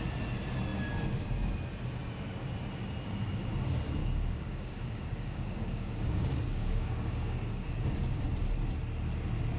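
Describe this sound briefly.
Steady engine hum and road noise inside the cabin of an Ashok Leyland BS VI diesel coach cruising on the highway, with short horn toots.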